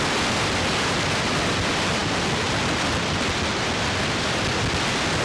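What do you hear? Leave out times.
Loud, steady static hiss with no voice or other sound in it, even and unbroken throughout.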